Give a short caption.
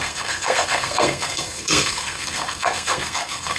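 Wire whisk stirring a milk and cornflour custard mixture in a stainless steel pot as it heats to thicken, a run of soft repeated scraping strokes with a few sharper knocks of the whisk against the pot.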